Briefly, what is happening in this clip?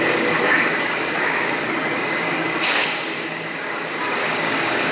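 New York City subway train running past along the station track, a steady mechanical hum under a clatter of wheels over the rails.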